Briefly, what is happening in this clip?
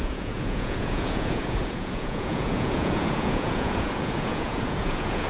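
Ocean surf breaking and washing up the sand, with steady wind buffeting the microphone.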